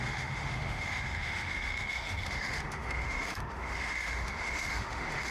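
Fishing reel being cranked to retrieve a cast lure: a steady mechanical whir with an even ripple, and a single sharp click about three and a half seconds in.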